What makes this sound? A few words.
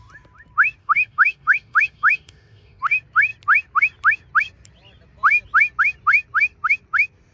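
human whistle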